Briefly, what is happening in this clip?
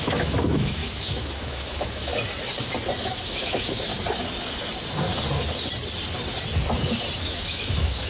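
Birds chirping over a steady outdoor background.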